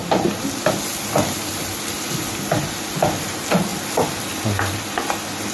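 Butter and garlic sizzling in a frying pan as chopped scallion is scraped in from a glass bowl, with a wooden spoon tapping irregularly against the bowl and pan.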